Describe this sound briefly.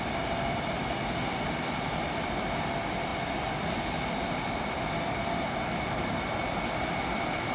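Turbofan engines of Black Eagles KAI T-50B jets running at low ground power while one taxis: a steady high-pitched whine over a low rumble.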